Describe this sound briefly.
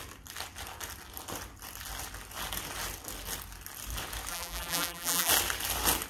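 Plush Dunkin' Munchkin box dog toy crinkling and rustling irregularly as a golden retriever puppy chews and paws at it, with louder flurries now and then.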